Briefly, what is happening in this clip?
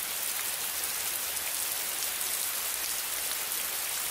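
Steady hiss of background noise, with a faint low hum and a few faint scattered clicks.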